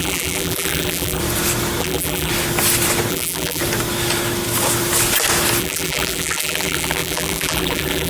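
A half-inch wrench tightening nylock nuts onto the spring-mounting bolts of a motorcycle spring seat: a few scattered light clicks at first, then a quick run of sharp clicks in the second half as the wrench is worked on the nut.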